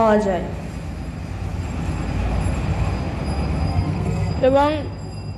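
A loud rumbling noise lasting about four seconds, swelling toward the middle and easing off, with no clear pitch or rhythm.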